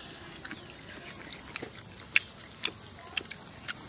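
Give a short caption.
Steady high-pitched insect chorus, with scattered short clicks and smacks from hands tearing and eating grilled chicken.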